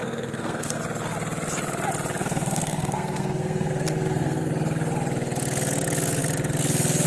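A small boat engine running steadily, its hum slowly growing louder.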